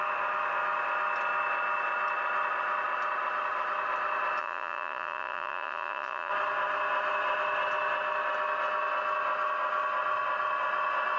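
HO scale model train running past: a model diesel locomotive pulling flatcars, giving a steady mechanical hum and whir with no breaks.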